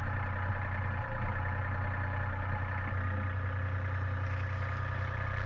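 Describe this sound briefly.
Branson 2505R compact tractor's diesel engine running steadily, heard close up from the front loader.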